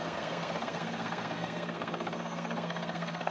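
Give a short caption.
Mil Mi-171Sh twin-turbine transport helicopter flying past low.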